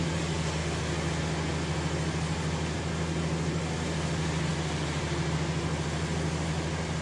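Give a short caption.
Sawmill machinery running steadily, a constant engine hum with a wash of mechanical noise that neither starts nor stops.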